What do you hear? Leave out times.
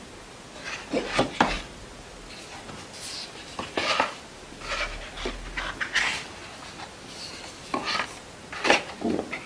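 Stiff paper pages of a photobook being handled and turned.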